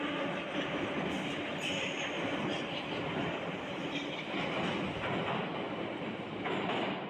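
An 81-541.2-series metro train pulls out of an underground station and picks up speed past the platform. Its wheels clatter steadily, with several sharp clacks over rail joints in the second half.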